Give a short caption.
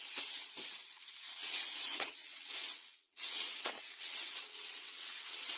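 Thin plastic shopping bag crinkling and rustling close to the microphone in long stretches, with sharp crackles and two short pauses.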